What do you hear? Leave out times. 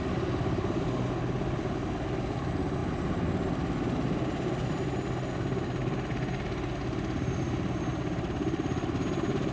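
Westland Sea King HAS.5 helicopter running on the ground during shutdown, its Rolls-Royce Gnome turboshaft engines and slowly turning rotor making a loud, steady noise.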